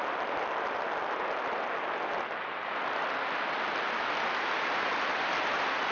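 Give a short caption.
Steady loud rush of air over a small fixed-wing UAV's onboard camera in flight.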